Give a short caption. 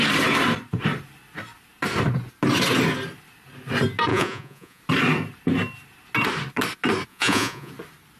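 Irregular scraping and clanking of steel bars and channel being handled on a wooden workbench.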